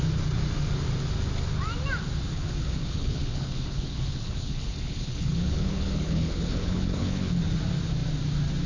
in the Park, Cicadas cry, Bird calls, Traffic Sound
Taipei City, Taiwan, 28 June 2015, 18:29